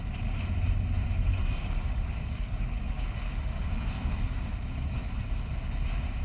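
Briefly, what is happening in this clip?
Vehicle driving along beach sand: a steady low rumble of engine and tyres, mixed with wind noise on the microphone.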